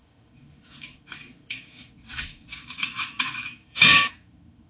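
Glass liquor bottle handled on a tabletop: a string of small taps and clinks, then one loud, sharp clink about four seconds in, and a softer knock just before the end.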